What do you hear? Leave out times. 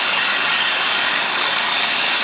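Trauma helicopter of the Eurocopter EC135 type running on the ground, its turbines giving a steady high whine over the rush of the turning rotor, with no change in pitch or level.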